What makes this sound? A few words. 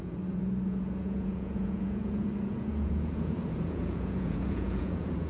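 bus engine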